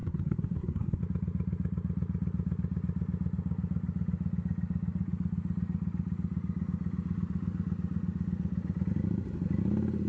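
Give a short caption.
2008 Kawasaki Vulcan 900's 903 cc V-twin idling steadily through its gutted stock exhaust, the mufflers with their baffles removed.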